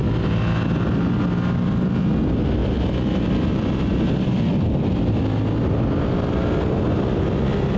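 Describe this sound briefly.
Yamaha R7's 689 cc parallel-twin engine through an Akrapovic exhaust under way on the road.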